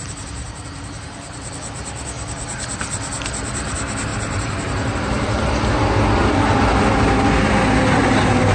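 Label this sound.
pencil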